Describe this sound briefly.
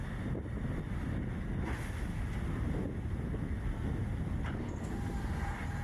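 Steady loud rumble of a tugboat's engines with wind rushing over the microphone.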